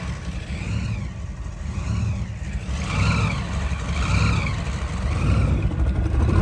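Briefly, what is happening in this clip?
The inboard engine of a 2001 HTM SR-24 performance powerboat idling on a flushing hose out of the water, running loud and low through its open through-transom exhausts with a steady rhythmic pulse. Water sprays out of the exhaust tips with the exhaust.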